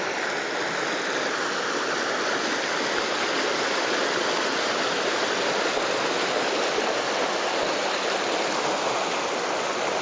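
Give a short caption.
Running water of a stream, a steady rush that grows gradually louder.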